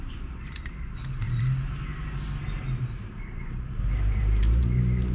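Small metallic clicks and scrapes of needle-nose pliers gripping and working the crimped metal terminal on a small-engine spark plug wire, trying to uncrimp it. A low steady hum comes in about three and a half seconds in, and the clicks grow thicker near the end.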